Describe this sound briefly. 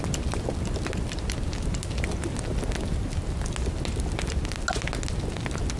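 Wood campfire crackling.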